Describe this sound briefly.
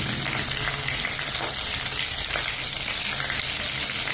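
Cumin seeds crackling and sizzling in hot oil, slowly growing louder.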